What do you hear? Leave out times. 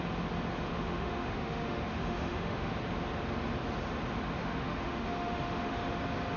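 Steady, loud drone of running machinery, with a couple of constant hums over an even rumble that does not change.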